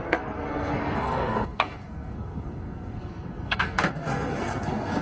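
Skateboard wheels rolling on concrete as a steady rush, with a cluster of sharp board clacks about three and a half seconds in and a couple more near the end.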